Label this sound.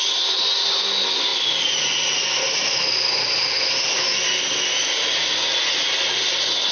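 wall chaser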